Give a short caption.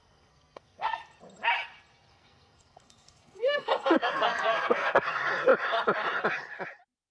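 Small dog barking: a few short single barks, in pairs at times.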